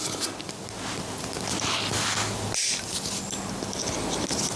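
Long-nose pliers working a wire grip into a Gemini grip lead weight: small scattered metal clicks and scrapes, with one sharper click about two and a half seconds in.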